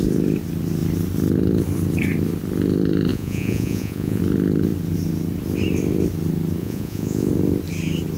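Kitten purring steadily while being stroked, the purr swelling and easing with each breath in and out: a contented purr.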